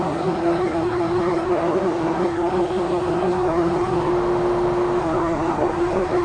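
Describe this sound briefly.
Hoover Commercial upright vacuum cleaner running steadily over polyester carpet, its motor whine holding one pitch throughout.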